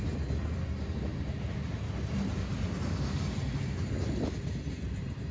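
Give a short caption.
Freight train of boxcars, tank cars and covered hoppers rolling past at close range: a steady, loud noise of steel wheels running on rail.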